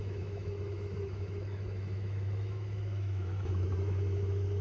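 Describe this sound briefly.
Heavy diesel engine of a bulldozer or dump truck running steadily.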